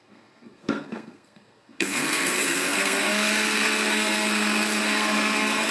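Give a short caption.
Electric mixer grinder with a small steel jar grinding sugar and cardamom.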